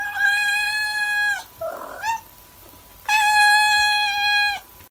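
A cat meowing: two long, drawn-out meows of about a second and a half each, held at an even pitch, with a short rising mew between them.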